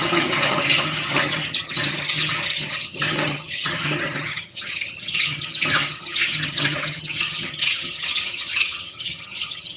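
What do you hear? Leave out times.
Water running from a kitchen tap into a stainless-steel sink as a catfish is rinsed and handled under the stream. The flow is steady, broken by frequent short splashes and clicks.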